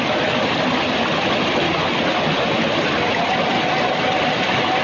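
Steady rush of a flowing stream, with a faint steady hum joining about three and a half seconds in.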